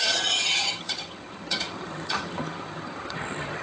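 A metal spoon clinks sharply against a stainless steel pot of milk, ringing for about a second, followed by a few faint clinks.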